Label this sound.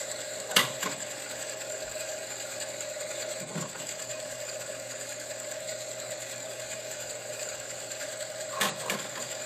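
arcade viewer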